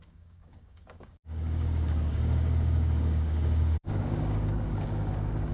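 Outboard motor on a small skiff running steadily underway: a low drone with rushing wind and water over it. It cuts in suddenly about one and a half seconds in and drops out for an instant about four seconds in.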